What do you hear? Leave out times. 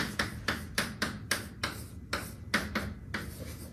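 Chalk writing on a blackboard.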